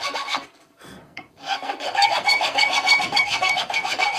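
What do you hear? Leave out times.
A thin round file rasping back and forth in a slot in a wooden bucksaw arm, in quick, even strokes. The filing comes in four bouts, with three short pauses between them.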